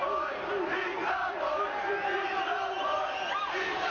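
Basketball arena crowd yelling and chanting, many voices at once, keeping up a steady din during a free throw.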